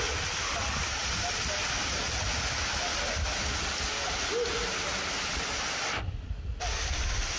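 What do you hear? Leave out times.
Steady hiss of a tall, thin waterfall's spray falling onto rock and splashing into a pool.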